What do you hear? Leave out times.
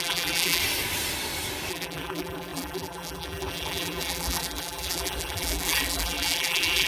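Freight train cars rolling past on curved track: steel wheels squealing against the rail in high-pitched waves that come and go, over a steady rumble and clickety-clack of wheels over rail joints.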